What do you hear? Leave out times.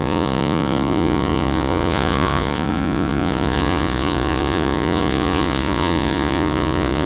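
Dodge Charger R/T's 5.7-litre Hemi V8 accelerating, heard from inside the cabin.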